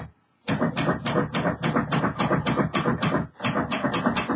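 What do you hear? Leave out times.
Freshly refurbished 1951 Royal Quiet De Luxe manual typewriter being typed on.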